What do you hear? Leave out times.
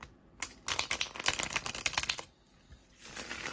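A tarot deck being riffle shuffled: a fast run of card flicks as the two halves interleave.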